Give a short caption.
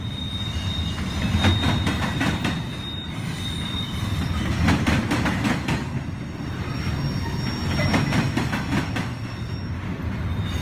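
Double-stack intermodal container train rolling past.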